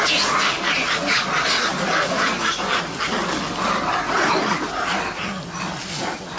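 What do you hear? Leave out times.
Monkeys calling in a rapid run of short, shrill screeches and chatters.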